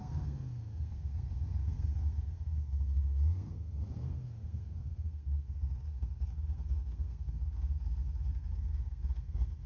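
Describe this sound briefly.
1951 Chevrolet 3100 pickup's engine running with a steady low rumble, revved briefly a few times.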